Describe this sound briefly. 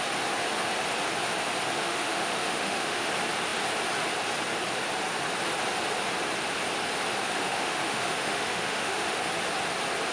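Heavy rain pouring steadily onto a corrugated metal roof and tiled roofs, an even, unbroken hiss.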